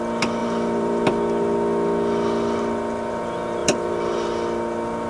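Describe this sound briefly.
Steady workshop hum made of several tones.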